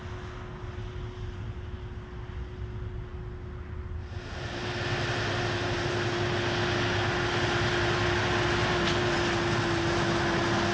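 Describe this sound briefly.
New Holland tractors running under load, pulling Bergmann manure spreaders with the spreading gear working, a steady whine over the engine.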